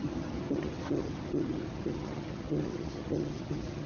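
Dry-erase marker squeaking on a whiteboard as letters are written, a string of short strokes with small gaps between them.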